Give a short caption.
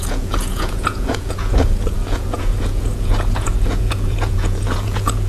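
Biting into and chewing steamed sweet corn on the cob, with many small crunches as the kernels come off the cob.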